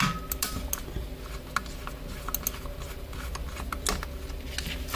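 Small screwdriver working a screw out of the plastic underside of a computer mouse, with the mouse handled in the hand: light scattered clicks and ticks of metal on screw and plastic, a few sharper clicks near the start and another about four seconds in.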